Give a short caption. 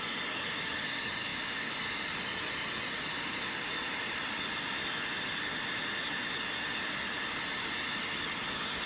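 Dog-grooming blower dryer running steadily: a loud, even rush of air with a thin, high whine from its motor.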